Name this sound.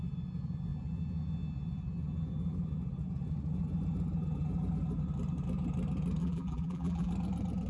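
car engine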